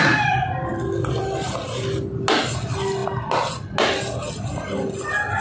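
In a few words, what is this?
rooster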